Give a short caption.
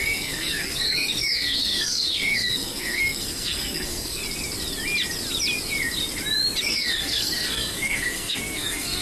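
Chorus of many small birds chirping and calling over each other in quick, sweeping notes.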